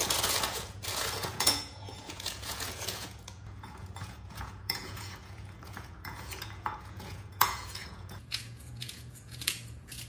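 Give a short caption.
Kitchen clatter: dishes and utensils knocked and set down in a string of separate clicks and clinks.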